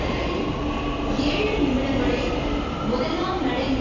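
Steady rumble of a metro train running in a station.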